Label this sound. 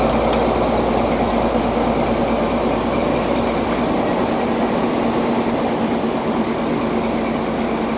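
diesel locomotive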